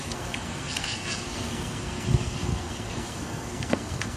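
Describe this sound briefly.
Steady outdoor background noise, like distant traffic.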